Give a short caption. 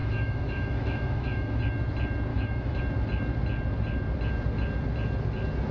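Clyde-EMD X-class diesel locomotive X31.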